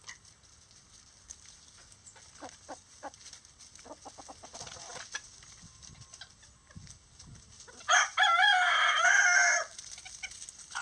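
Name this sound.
rooster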